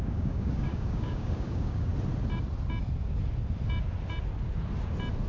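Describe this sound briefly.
Wind rushing over the microphone in flight, steady and strong.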